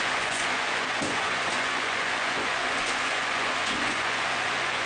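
Climber's hands and rubber-soled climbing shoes knocking and scuffing against bolt-on holds and the wooden bouldering wall: about half a dozen short, sharp knocks, the strongest about a second in and near the end, over a steady background hiss.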